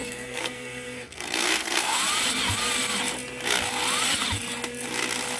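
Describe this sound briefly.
Single-cylinder Briggs & Stratton engine being spun over steadily by a motor, with the spark plug out and a finger held over the plug hole to check compression. A few short squeals that rise and fall in pitch sound over the steady whir.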